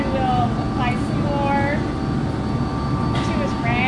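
Indistinct talking in short phrases over a steady background hum with a few constant thin tones.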